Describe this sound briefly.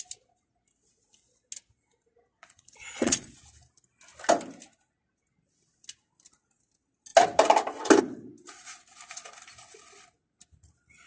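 Scattered sharp metallic clicks and snips of hand pliers working thin thermostat control wires, with a few louder rustling, scraping bursts of the gloved hands handling the wire bundle.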